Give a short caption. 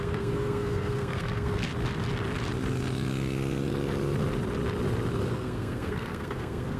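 Motor scooter engine running under way.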